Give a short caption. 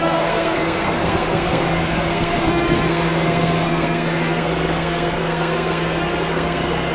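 Rotary water well drilling rig running steadily: a constant low machine hum under an even mechanical rush, with a few faint short whines now and then.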